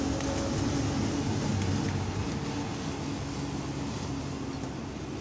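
A road vehicle driving along: steady engine hum with road and wind noise, growing a little quieter in the second half.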